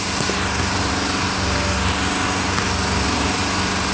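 Steady faint background hum and hiss, with a faint click about half a second in and another later.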